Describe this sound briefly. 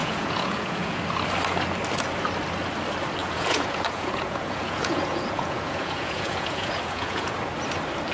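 Small waves lapping and sloshing on open bay water.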